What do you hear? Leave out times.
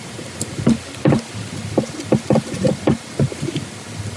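Scattered snips and clicks, a few of them louder, as peeling leather is trimmed off the rim of a leather-wrapped steering wheel with a small hand cutting tool.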